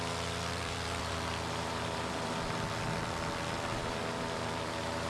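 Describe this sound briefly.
Vittorazi Moster 185 two-stroke paramotor engine and propeller running steadily in flight.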